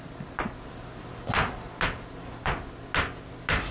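Chalk on a chalkboard: about seven short, sharp taps and strokes, roughly one every half second, as lines are drawn.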